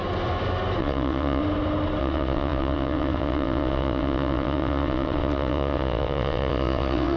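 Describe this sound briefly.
Onboard sound of a 1000 cc sport motorcycle engine at speed, heavy with wind rush.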